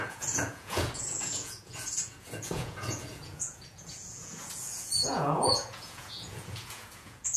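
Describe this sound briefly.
Small aviary finches calling with short high chirps, over the knocks and clatter of a wooden, wire-meshed frame being handled.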